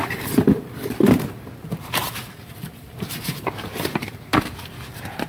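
Handling noise: a cardboard box and loose parts being moved about on a workbench, a few irregular knocks and rustles, the loudest in the first second and a half.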